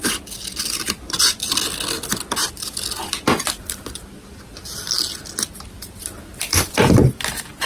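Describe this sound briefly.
Magazine paper being handled for a collage: irregular rustling, tapping and tearing of paper cutouts.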